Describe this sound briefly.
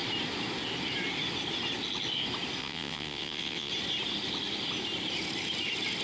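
Birds calling and trilling over a steady low background rush.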